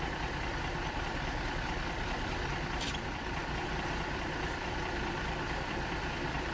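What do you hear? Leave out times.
Heavy engine running steadily at idle.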